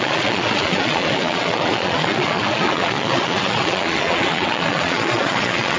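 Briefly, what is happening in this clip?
Stream water rushing and splashing over boulders in a small cascade, a steady rush of water.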